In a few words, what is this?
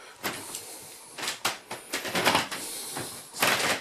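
footsteps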